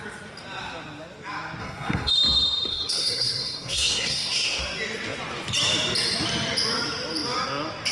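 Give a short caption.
Basketball game in a gym: the ball bouncing on the hardwood court and shouting voices echo in the hall.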